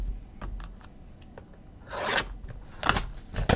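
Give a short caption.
Clear plastic shrink-wrap being torn and crinkled off a sealed trading-card box. It starts with a sharp knock.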